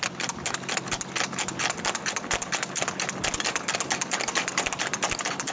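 Hooves of two gaited horses speed-racking on an asphalt road: a rapid, even clatter of hoofbeats, several strikes a second.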